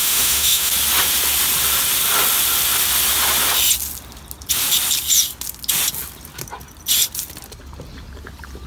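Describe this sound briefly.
Garden hose spray gun jetting water onto a motorcycle's rear wheel and exhaust, in long spells broken by short pauses as the trigger is released.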